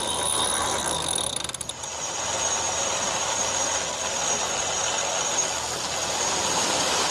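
Sailboat winch ratcheting as the line around it is hauled in to unfurl the gennaker: a steady clicking of the winch pawls, dipping briefly about one and a half seconds in.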